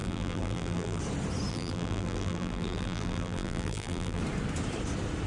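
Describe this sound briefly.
Feral pigeons flapping their wings as they jostle at a feeder, over a steady low rumble of city traffic.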